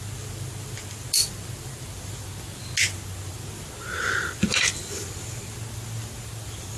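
Small sharp clicks of needle-nose pliers and a steel split ring being worked onto a fishing spoon lure: two single clicks about a second and a half apart, then two or three in quick succession.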